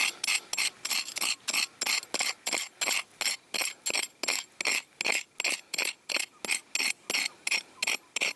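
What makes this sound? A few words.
metal detector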